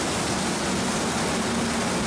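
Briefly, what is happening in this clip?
Heavy monsoon rain pouring steadily onto a station platform and train roofs.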